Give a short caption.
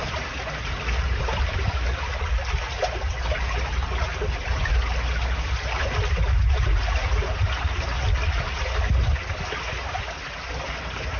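Water trickling steadily through a roadside drainage gutter under steel checker-plate covers.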